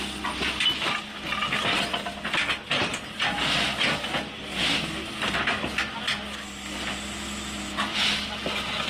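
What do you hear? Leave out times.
Doosan DX140W wheeled excavator running steadily while its hydraulic sleeper-changer attachment digs into the track ballast, the stones clattering and scraping in quick irregular knocks.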